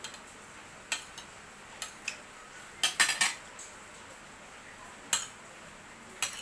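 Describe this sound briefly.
Metal spoon and fork clinking against a ceramic plate while eating, in scattered sharp clinks, about a dozen of them.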